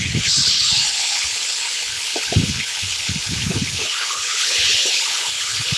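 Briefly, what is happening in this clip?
Chicken pieces sizzling in hot mustard oil in a kadai.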